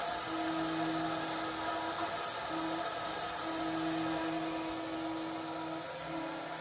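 Industrial machinery running: a steady hum that cuts in and out every second or so, with four short high hisses.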